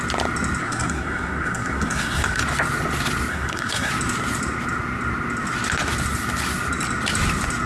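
Pages of an album photobook turned by hand: a few short, sharp paper flicks and snaps, spread unevenly, over a faint steady high hum.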